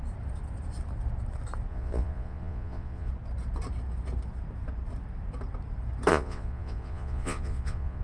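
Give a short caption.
Scattered clicks and knocks of an engine cover being handled and fitted onto a lawn mower engine.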